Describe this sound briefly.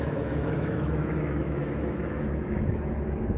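A formation of about two dozen small propeller planes flying overhead together, their many engines making one steady drone.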